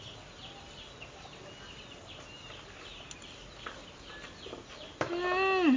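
Chickens clucking faintly in the background. About five seconds in, a woman hums one loud, drawn-out 'mmm' while chewing a mouthful of food, its pitch dropping at the end.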